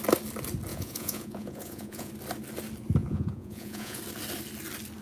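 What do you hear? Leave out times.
Plastic shrink wrap being torn and crinkled off a trading-card box.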